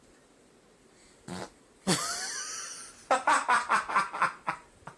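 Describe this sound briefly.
A fart: a short blip.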